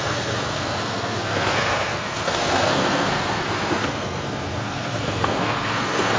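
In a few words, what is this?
surf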